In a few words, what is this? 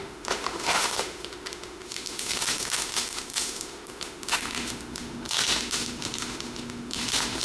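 card pack wrapper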